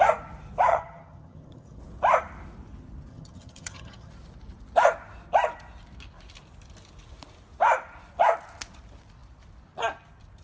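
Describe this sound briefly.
Dachshund barking.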